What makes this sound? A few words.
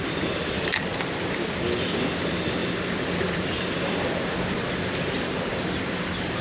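fishing reel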